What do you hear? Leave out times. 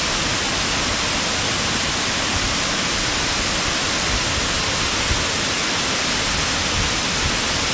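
Smith Falls waterfall pouring onto rocks: a steady, even rush of falling water.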